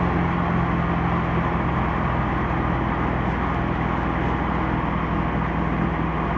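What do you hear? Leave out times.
The 41 hp petrol engine of a mobile wood chipper running steadily with no load.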